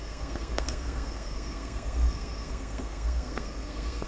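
A computer mouse clicking a few times, faint and sharp, over a low steady room hum.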